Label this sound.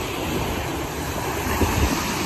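waves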